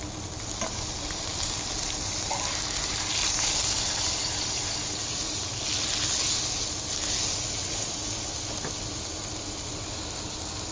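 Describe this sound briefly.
Lamb leg and beef fillet searing in hot oil in frying pans, sizzling steadily, with a few light clicks of metal tongs on the pans.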